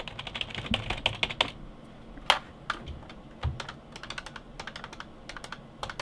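Typing on a computer keyboard: fast runs of key clicks, thinning out into separate single clicks as keys on a desk phone are pressed. A dull knock comes near the middle as the phone handset is picked up.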